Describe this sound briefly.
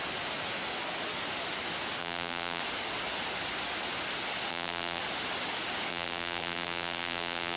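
Steady, even rush of a waterfall cascading down rock ledges.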